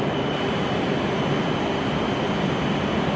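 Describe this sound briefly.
E7-series Shinkansen train standing at the platform with its doors open, its onboard equipment running steadily: a low hum with a faint high whine.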